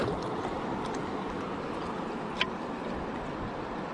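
River water flowing steadily over rocks, with a few small clicks, the sharpest about two seconds in.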